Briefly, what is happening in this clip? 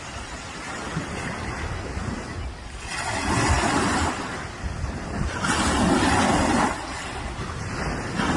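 Small waves breaking and washing up a pebbly beach: rushing surf that swells and fades in about four surges.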